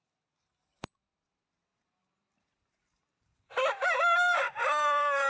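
Aseel rooster crowing: a loud cock-a-doodle-doo in three parts, starting past the middle, the last part the longest and falling slightly in pitch. A single sharp click about half a second in.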